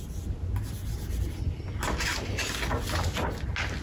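A fingertip rubbing on the paper page of a picture book, faint swishing strokes that begin about halfway through, with a single sharp tick near the end.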